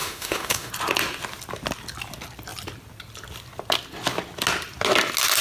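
A large dog gnawing and crunching on a chew stick, with irregular crunches and clicks, sparse around the middle and busier near the end.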